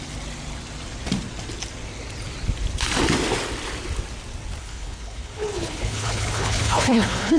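A big splash into a swimming pool about two and a half seconds in, as a body jumps in, followed by churning, sloshing water. Voices rise near the end.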